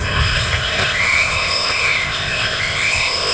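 Casdon toy Dyson cordless stick vacuum running, starting with a click just after the start. Its small motor whines with a pitch that rises and falls in slow swells, roughly once a second or so, as the nozzle is worked into a fabric dog bed.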